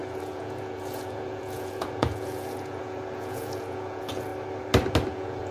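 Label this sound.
microwave oven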